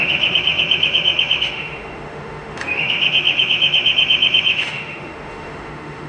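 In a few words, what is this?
doorbell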